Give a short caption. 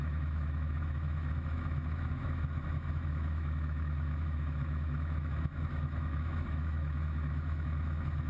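Honda CBR1000RR's inline-four engine idling steadily, heard close up through a camera mounted on its fuel tank.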